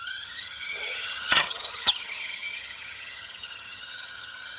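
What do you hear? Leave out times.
Electric motor and gears of a 1/18-scale RC monster truck whining, rising in pitch each time it accelerates, several times over.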